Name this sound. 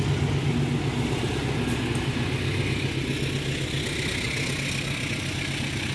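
diesel locomotive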